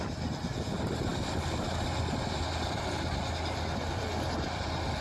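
Combine harvester running steadily while cutting and threshing wheat: an even engine hum under the noise of the machinery.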